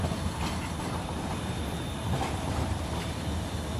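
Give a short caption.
METRORail light-rail train running past with a steady low rumble and scattered clicks from the wheels on the rails.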